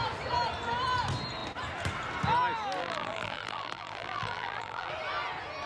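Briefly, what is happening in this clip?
Volleyball rally sounds in a large hall: many overlapping voices of players and spectators, with the ball being struck and shoes squeaking on the sport court.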